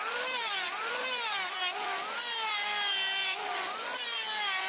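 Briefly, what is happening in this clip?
Electric hand planer running and shaving a wooden board.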